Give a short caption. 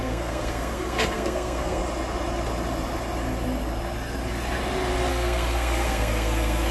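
Heavy diesel earthmoving machine running steadily.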